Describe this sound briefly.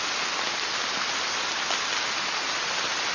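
Steady rain: an even hiss with an occasional louder drop tick.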